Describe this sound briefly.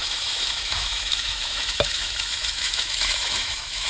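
Water sloshing irregularly as a seine net is dragged through a shallow fish pond.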